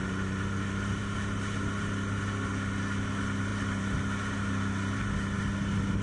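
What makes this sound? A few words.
jet ski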